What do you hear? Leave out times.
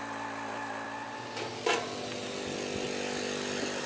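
Ditch Witch 1030 walk-behind trencher's engine running steadily as its digging chain cuts a trench through soil.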